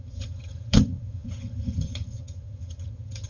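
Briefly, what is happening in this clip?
Trading cards and packs being handled on a desk: faint sliding and rustling.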